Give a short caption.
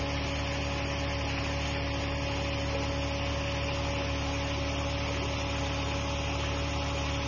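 Gold washing plant machinery (water pumps and rotating trommel) running: a steady hum with a constant tone and an even hiss, unchanging throughout.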